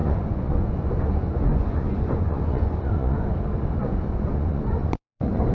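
Steady running noise inside a commuter electric train car: a low rumble of wheels on rail and car noise. About four and a half seconds in it cuts out briefly with a click, then resumes.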